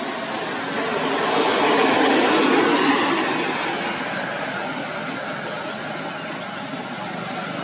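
Motor vehicles passing one at a time, swelling in loudness about one and a half seconds in and again near the end, over a steady high-pitched whine.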